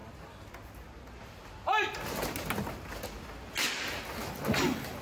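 A short shouted call, then two sharp knocks about a second apart, the second one the loudest and deepest.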